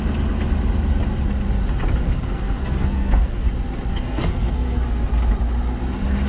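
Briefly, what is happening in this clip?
Plow truck's engine running as it drives along a snow-covered road, its pitch rising and falling, over a steady low rumble, with a few short knocks.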